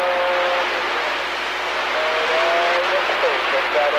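CB radio receiver hiss on an open channel, with steady whistling tones for the first second or so, then warbling, sliding tones and garbled fragments of distant transmissions from about two seconds in.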